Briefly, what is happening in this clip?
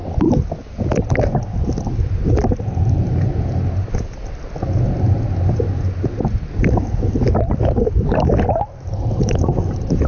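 Muffled underwater rumble and water movement picked up by a GoPro on a full face snorkel mask while snorkelling.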